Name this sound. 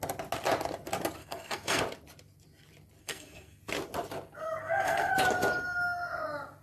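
rooster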